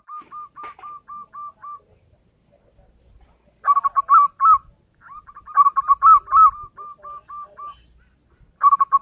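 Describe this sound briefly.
Zebra dove (perkutut) cooing.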